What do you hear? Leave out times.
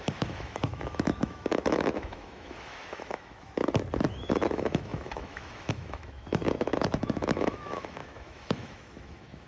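Aerial fireworks display.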